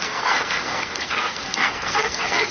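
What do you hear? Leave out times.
Bernese mountain dogs panting and whimpering in a run of short, quick bursts.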